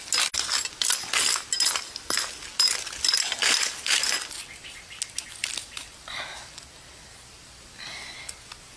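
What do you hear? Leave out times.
Dry, gravelly soil being dug out by hand.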